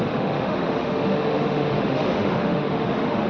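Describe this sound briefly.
Steady, even din of a shopping mall interior: air-handling rush blended with distant voices, unchanging in level throughout.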